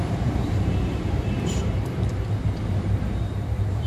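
Steady low rumble of background noise, with a faint light click about one and a half seconds in.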